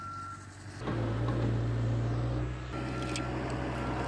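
A vehicle reversing alarm sounding repeated steady beeps at one pitch, over a low engine drone that starts suddenly about a second in.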